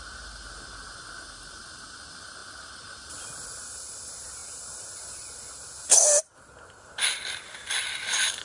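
Roundhouse Jennie live-steam garden railway locomotive: a steady hiss, then a loud brief rush of noise about five and a half seconds in, followed by irregular puffs of steam from the engine.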